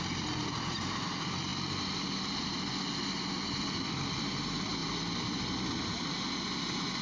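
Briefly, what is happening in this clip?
Massey Ferguson 241 tractor's three-cylinder diesel engine running steadily while pulling a heavy load.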